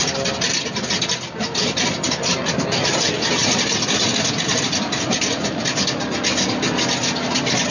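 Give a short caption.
Republic P-47 Thunderbolt's 18-cylinder Pratt & Whitney R-2800 air-cooled radial engine running at low speed just after a cold start, a steady rapid firing rumble.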